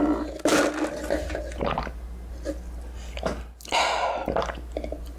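Sipping a drink through a plastic straw from a nearly empty iced cup: a slurp at the very start and a louder, longer slurp about four seconds in, with small mouth and swallowing clicks between.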